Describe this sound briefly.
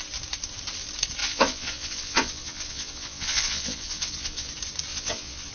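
Rice-batter dosa sizzling on a hot griddle (tawa), with a metal spatula scraping and tapping on the pan as it presses and spreads a grated-carrot and onion topping in irregular strokes.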